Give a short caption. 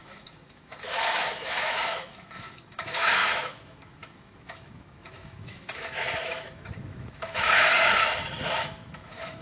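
Manual push reel lawn mower cutting grass.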